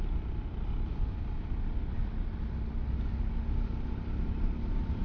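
Wind rushing over the microphone of a camera on a moving motorbike, with the bike's engine and tyre noise running steadily underneath.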